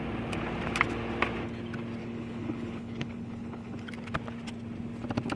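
Small clicks and clinks of screws being picked from a pile and turned in with a hand screwdriver to fasten concealed hinges onto a cabinet door, a couple of sharper clicks about half a second in and a cluster near the end, over a faint steady hum.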